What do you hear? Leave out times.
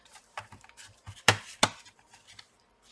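Plastic bottom cover of an Acer TravelMate P215 laptop being pressed into place, its clips snapping shut in about a dozen sharp, irregular clicks.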